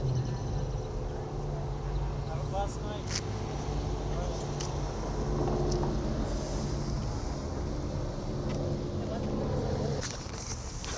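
A motor vehicle's engine running close by at a steady low pitch, a continuous even hum that cuts off about a second before the end.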